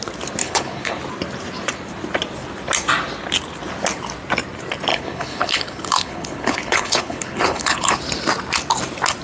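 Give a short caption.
Close-miked eating sounds of a man eating chicken curry and naan by hand: biting and chewing, with many short, irregular clicks and crunches.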